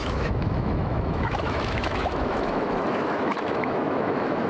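Steady rush and lapping of river water in the shallows, with wind rumbling on the microphone that eases about three seconds in.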